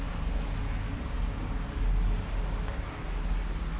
Inside the mine, we climbed into an hard to reach tunnel and we found this strange old tank, where water streams with curious motor sounds.